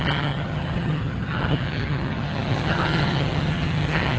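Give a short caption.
Wind rumbling on the microphone of a camera carried on an outdoor run, over a steady background of traffic.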